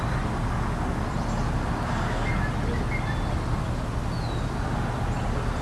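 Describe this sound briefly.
Outdoor ambience.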